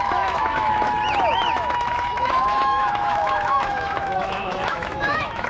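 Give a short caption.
Crowd of young players and spectators shouting and cheering, many voices overlapping with long held calls.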